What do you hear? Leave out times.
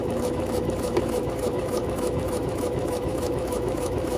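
Domestic sewing machine running steadily as it top-stitches a strap of leather, with the dual feed engaged.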